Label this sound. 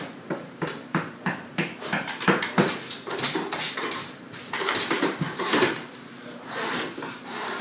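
dog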